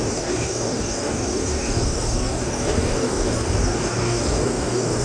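Steady high-pitched summer insect chorus, with short rising chirps about once a second. Underneath is a faint low rumble from the distant electric train approaching slowly.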